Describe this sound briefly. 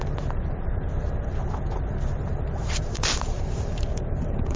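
Steady low rumble of a bus or van heard from inside its cabin.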